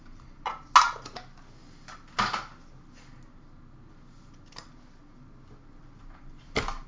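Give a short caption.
Hands opening a trading card box and handling its packaging: scattered taps and knocks of cardboard.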